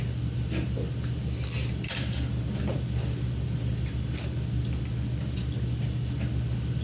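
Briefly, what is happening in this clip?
Steady low room hum, with a few faint clicks.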